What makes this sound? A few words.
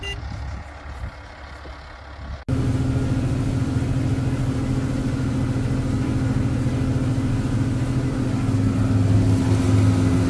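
tractor engine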